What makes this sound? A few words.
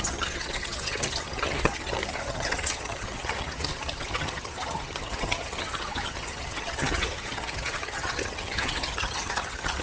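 rain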